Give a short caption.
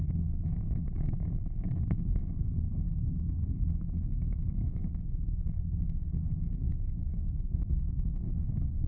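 Pink Power Wheels Jeep driving on asphalt: its hard plastic wheels and electric drive motors give a steady low rumble, heard from a camera mounted on the toy's side.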